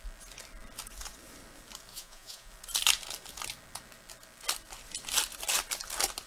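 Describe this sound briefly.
The wrapper of a Topps Gypsy Queen baseball card pack being torn open and crinkled by hand.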